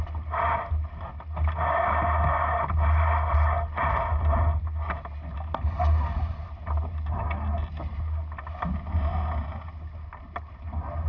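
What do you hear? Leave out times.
Water rushing and washing along the hull of a Lightning sailing dinghy under way, over a pulsing low rumble of wind on the microphone, with scattered light knocks of rigging and gear.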